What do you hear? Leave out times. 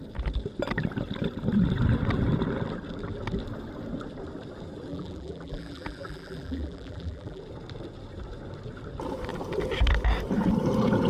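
Underwater sound picked up by a diving camera.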